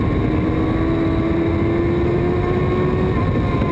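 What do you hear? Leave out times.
Onboard sound of a Thunder Roadster open-cockpit race car at racing speed. The engine note climbs and drops again several times as the car accelerates, shifts and slows for corners, over heavy wind and road noise.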